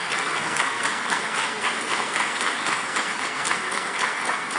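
Audience applauding: many people clapping together in a dense, even patter.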